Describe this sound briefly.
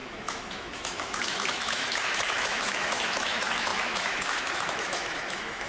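A small audience applauding in an ice rink.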